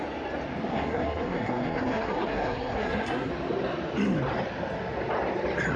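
Steady, fairly loud rumbling background noise with no words, and a brief faint pitched sound about four seconds in.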